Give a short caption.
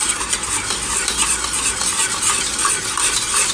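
A metal spoon stirring a thick chocolate and milk mixture in a stainless-steel pan: steady scraping against the pan, with several short runs of quick clinks as the spoon strikes the side of the pan.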